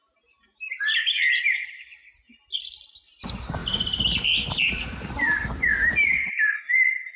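Songbirds singing, starting about half a second in: quick chirps and short warbling phrases with gliding notes, going on until near the end.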